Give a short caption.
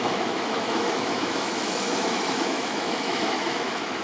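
Seibu 001 series 'Laview' limited express electric train passing through a station at low speed.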